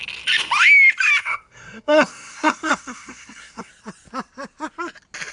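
Laughter: a loud squealing burst first, then a long run of short, even 'ha-ha-ha' pulses, about four a second, growing softer toward the end.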